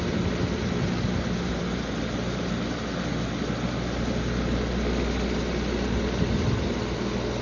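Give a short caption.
A steady low machine hum under an even rushing noise, with no break in it.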